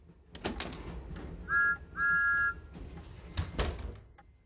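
A door is opened, a train whistle gives two short toots at a steady pitch, and then, after a short hiss, the door bangs shut. A clock ticks faintly near the end.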